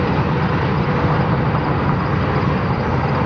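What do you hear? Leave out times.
Diesel cattle truck (a long-nose semi tractor pulling a livestock trailer) approaching and going by on a highway.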